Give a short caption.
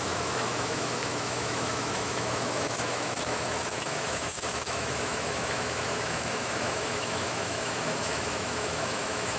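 Steady high-pitched outdoor hiss.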